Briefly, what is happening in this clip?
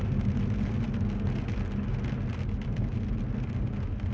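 Inside a car driving on a rain-soaked road: a steady hiss of tyres on wet tarmac and rain on the windscreen over a low engine and road hum.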